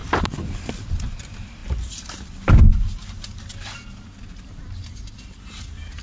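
Handling noise from hands moving a phone camera and a portable speaker: rustling and small knocks, with one loud thump about two and a half seconds in.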